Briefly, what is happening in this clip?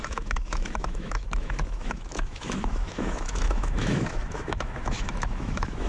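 Ice skates scraping on rough outdoor pond ice and a hockey stick clicking against the puck while stickhandling in on a goalie, many sharp clicks and scrapes over a heavy low wind rumble on the helmet camera's microphone.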